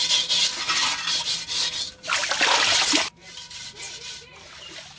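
Harsh rasping, scraping noise that starts suddenly, loud for about two and a half seconds, loud again for about a second from two and a half seconds in, then fainter.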